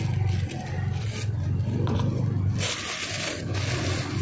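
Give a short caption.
Thin plastic bags crinkling and rustling as bags filled with cooking oil are handled, twisted and knotted by hand.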